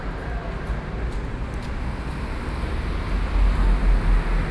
Lane, Section, Zhōngyāng North Rd, Beitou - Mother and child
Mother and child, Walking on the road, Traffic Sound, Binaural recordings, Zoom H6+ Soundman OKM II